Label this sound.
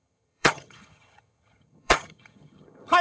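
shotgun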